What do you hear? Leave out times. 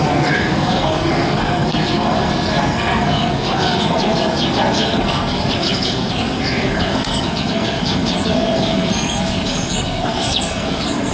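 Small birds chirping and twittering, with short high calls scattered throughout, over the low steady hum of a stopped R44 subway car waiting at the platform.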